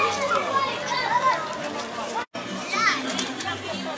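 Indistinct chatter of a crowd of adults and children talking and calling, with a sudden brief dropout about halfway through where the sound cuts.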